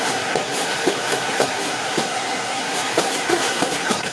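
Zucchini slid back and forth over the 6 mm slicing blade of a Nicer Dicer Exclusive, a knock at each stroke, about two or three a second, not quite evenly spaced.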